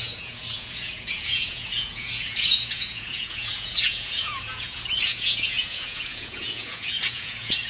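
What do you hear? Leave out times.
A group of budgerigars chattering and warbling, a dense, unbroken stream of quick chirps and twitters. This is the courting warble of male budgies calling to females, the kind of chorus played to bring budgies into breeding condition.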